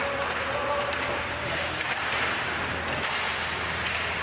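Ice hockey play in an indoor rink: skates scraping and carving the ice over a steady low rink hum, with several sharp clacks of sticks and puck.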